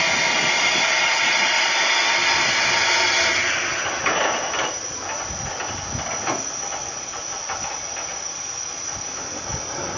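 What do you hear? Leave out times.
Royal Scot class steam locomotive 46100 hissing loudly as steam blows out from low down beside its wheels and cylinders.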